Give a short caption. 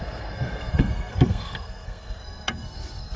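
Plastic coolant expansion tank being handled and worked loose from its clip mounting: a few sharp plastic clicks and knocks, with low thuds and rustle from the hand on the tank.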